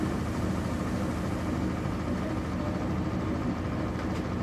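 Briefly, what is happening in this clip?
Cummins ISC inline-six diesel engine of a 1999 NovaBus RTS transit bus running steadily, heard from inside the bus.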